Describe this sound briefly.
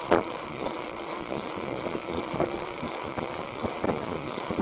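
Knobby-tyred bicycle rolling on pavement: steady tyre noise with a low hum, and frequent clacks and knocks as it rides over bumps and joints.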